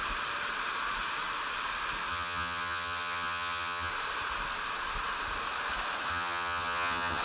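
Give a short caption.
Water rushing through an enclosed water-slide tube around a rider sliding down it.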